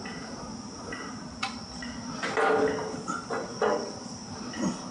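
Insects chirring steadily, with a few knocks and handling sounds; the loudest is a sharp clatter about two and a half seconds in.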